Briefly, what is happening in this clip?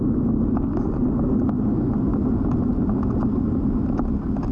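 Wind and road rumble on the microphone of a camera mounted on a moving bicycle.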